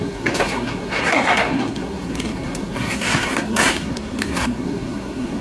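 Kitchen prep handling: a few short scrapes and clicks of a butter knife and utensils against a wooden cutting board as butter is taken up for spreading, over a faint steady low hum.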